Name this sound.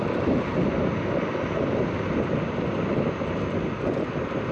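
wind noise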